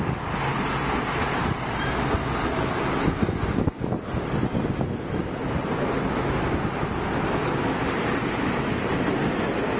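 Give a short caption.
Metro-North M8 electric multiple-unit train running past the platform close up: a steady, loud rumble of wheels on rail with motor noise.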